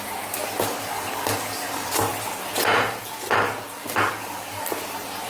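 Slime being pressed and poked by hand, giving about seven wet squelching pops spaced evenly, a little under one a second, the loudest in the middle, over a steady low background hum.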